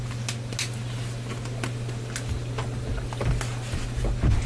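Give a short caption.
Handling noise as a pair of earmuffs is put on and adjusted: scattered light clicks and knocks.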